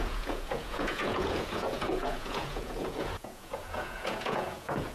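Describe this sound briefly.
Irregular knocks, scrapes and rustles of electrical cable being pulled off a coil and dragged over bare wooden floor joists, mixed with footsteps on the timber.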